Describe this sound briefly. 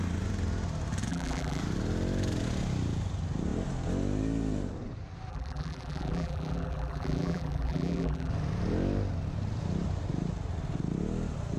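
Motorcycle engine running steadily at idle.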